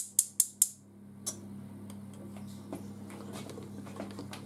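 A metal mesh sieve tapped quickly by hand, about six taps a second for just over a second, shaking flour and cocoa through into a stainless steel bowl. Then faint scrapes and small clicks of a spatula folding the mixture in the bowl, over a steady low hum.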